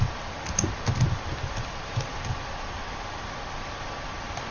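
Computer keyboard typing: scattered key clicks in the first second and a half, then fewer, with a few more strokes near the end.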